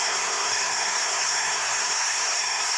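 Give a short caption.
MPCNC (Mostly Printed CNC) spindle running at full speed, its single-flute end mill cutting 6061 aluminium: a steady high whine with cutting noise. A lower tone comes and goes over it.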